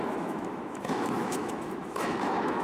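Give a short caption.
Tennis rallies.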